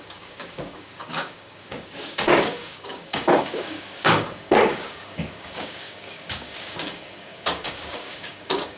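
Irregular knocks and clunks, like cupboard doors or drawers being handled, coming about once a second. The four loudest fall between about two and four and a half seconds in.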